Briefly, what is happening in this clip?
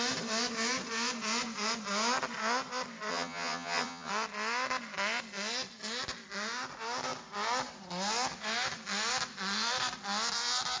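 A Caterham Seven's engine revved hard again and again, its pitch swinging rapidly up and down with sharp crackles, as the car spins its rear wheels in a smoky burnout on a wet track.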